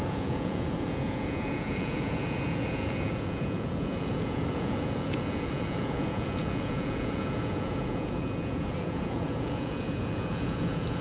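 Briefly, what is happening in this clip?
Cabin noise of an Airbus airliner climbing after takeoff: its jet engines run at climb power, a loud, steady roar heard from inside the cabin near the wing, with a faint high whine over it.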